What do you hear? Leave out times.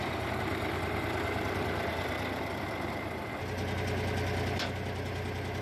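Swaraj 735 XM tractor's diesel engine running.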